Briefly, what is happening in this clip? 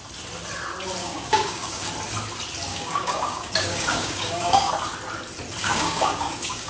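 Cooking pots being washed by hand under running water, with a few sharp clanks of metal pots and pans knocking together.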